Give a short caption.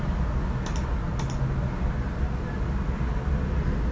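A few faint, scattered clicks of a computer keyboard over a low steady hum.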